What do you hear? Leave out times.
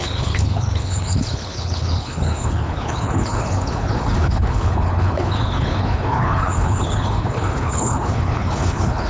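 Steady low background rumble with faint bird chirps.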